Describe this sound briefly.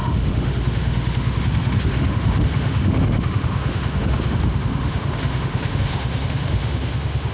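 Concrete mixer's engine running steadily with an even, fast pulse, with a few brief scrapes of shovels in crushed stone chips.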